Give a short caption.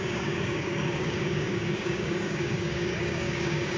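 A-10C Thunderbolt II's twin TF34 turbofan engines running on the ground as the jet rolls and taxis, a steady whine over a rushing roar.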